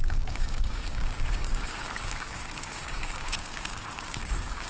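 Bacon sizzling in an iron frying pan over a campfire: a steady frying hiss with many small crackling pops. An egg is broken into the pan at the start, and the sizzle is loudest in the first second and a half.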